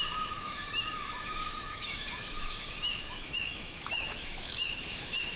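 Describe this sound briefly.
Forest ambience: several birds calling and singing over a steady high hiss.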